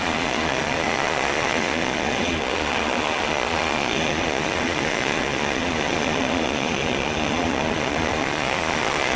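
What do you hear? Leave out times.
Zip-line trolley running fast along a steel cable, with wind rushing over a helmet-mounted camera: a loud, steady rolling rush with a low hum underneath.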